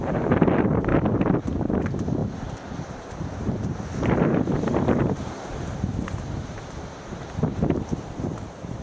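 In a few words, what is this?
wind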